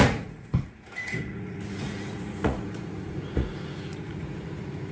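A microwave oven's door is shut with a knock, a short beep sounds about a second later, and the microwave starts running with a steady low hum, a few faint knocks over it. It is giving a microwave Oreo cake a few more seconds because it is not yet cooked through.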